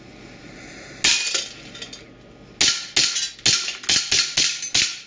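KWC Desert Eagle .50AE gas-blowback airsoft pistol firing: a single sharp crack a little over a second in, then a quick string of about nine more shots in under three seconds.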